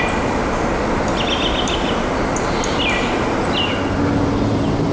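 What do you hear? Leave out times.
Blue jays calling.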